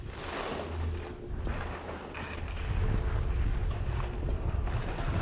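Wind buffeting the microphone of a skier's camera during a downhill run, with skis hissing and scraping across packed snow through turns. The sound eases a little in the middle, then picks up again.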